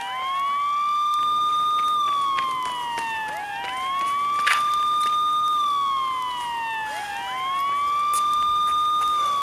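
Wailing siren: the tone sweeps up, holds high and then slides slowly down, three times about three and a half seconds apart, fading away near the end.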